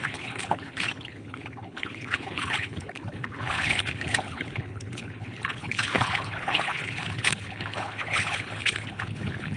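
Sea water lapping and splashing against the hull of a small outrigger canoe, with wind on the microphone. Scattered light knocks and clicks of hand line and gear being handled in the boat.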